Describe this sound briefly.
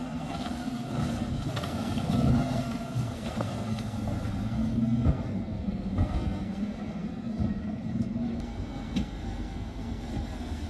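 Motorboat engines running with a steady low rumble.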